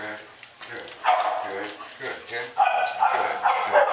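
Dogs barking repeatedly in a narrow hard-walled hallway, several short barks a second.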